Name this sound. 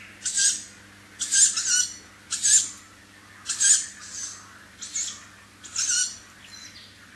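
owl chick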